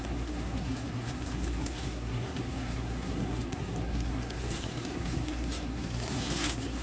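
Thin clear plastic wrap crinkling and crackling as it is peeled off a vinyl doll's leg, with the crackles thicker and louder near the end, over a steady low hum.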